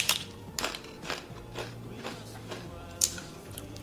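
Tortilla chip loaded with salsa bitten off with a loud crunch, then chewed, with a few more sharp crunches spread through.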